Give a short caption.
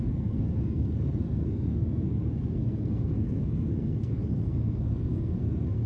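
Steady low rumble of a Boeing 737-700's CFM56-7 engines and airflow, heard inside the passenger cabin.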